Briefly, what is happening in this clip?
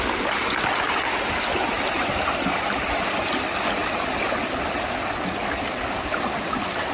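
Shallow stream running steadily over rocks, with a few low rumbles.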